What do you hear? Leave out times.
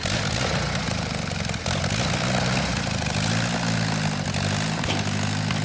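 Two large vintage aero engines in early racing-car chassis, one after the other. First an exposed aero engine running steadily with a deep low note.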